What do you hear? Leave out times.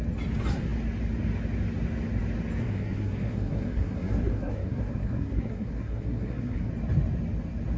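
Passenger train running at speed, heard from inside the carriage: a steady low rumble of the wheels on the rails and the carriage.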